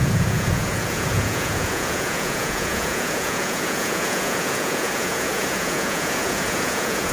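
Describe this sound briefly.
Heavy rain falling steadily on a road and tiled pavement, a dense even hiss.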